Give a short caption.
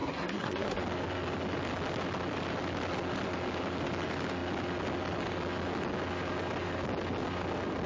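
Engine of an open side-by-side UTV running steadily while cruising down the road, heard from inside the cab, with wind on the microphone.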